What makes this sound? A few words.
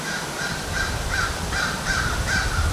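crow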